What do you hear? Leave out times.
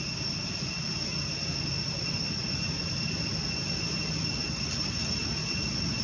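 Steady outdoor background: a continuous high-pitched drone over a low rumble, with no distinct event standing out.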